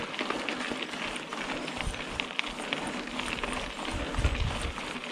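Mountain bike riding a dirt singletrack trail: a steady crackle of tyres over dirt and stones with many small clicks and rattles, and a few low thuds.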